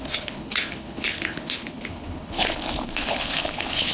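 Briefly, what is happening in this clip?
Pepper mill grinding black pepper with scattered crunching clicks.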